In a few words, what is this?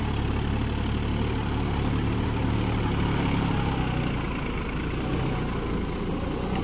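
tractor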